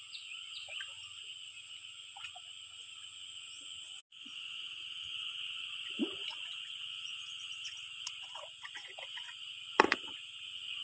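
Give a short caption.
A steady outdoor chorus of calling insects and frogs.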